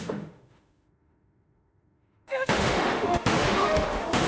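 The tail of a gunshot dies away, then comes a short hush. About two and a half seconds in, loud gunfire breaks out, with people screaming and yelping.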